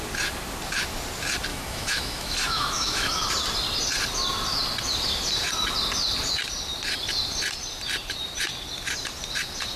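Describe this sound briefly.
Small knife whittling a thin stick into shavings for fire kindling: a long run of short, sharp scraping cuts.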